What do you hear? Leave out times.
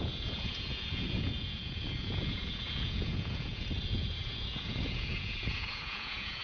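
Wind buffeting the microphone of a camera on a mountain bike, over the rumble and rattle of the bike's tyres rolling down a dry dirt singletrack.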